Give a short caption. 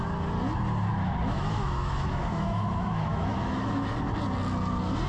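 Drift car engine revving up and down repeatedly under hard throttle, with tyres squealing as they spin and slide, heard from inside the roll-caged cabin.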